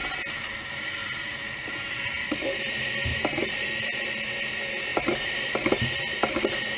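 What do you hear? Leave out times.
A small milling machine's spindle drilling into an aluminium block with a twist drill: a steady machine whine under a constant, irregular crackle of small ticks as the chips break.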